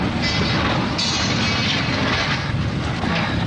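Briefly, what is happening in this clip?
Freight train cars rumbling and grinding as they derail and tip over.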